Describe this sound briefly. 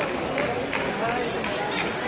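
Indoor table tennis hall with many matches under way.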